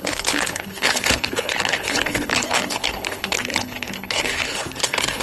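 Plastic packaging crinkling and rustling as hands open and handle a zip-lock bag, with scattered sharp crackles.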